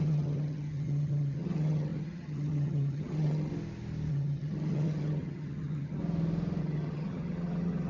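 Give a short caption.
Dodge Challenger R/T's 5.7-litre Hemi V8, heard from inside the cabin while driving, its pitch rising and falling with the throttle.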